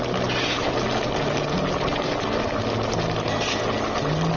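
A metal pot of mustard greens and cabbage for sarson ka saag boiling in water, with a steady bubbling.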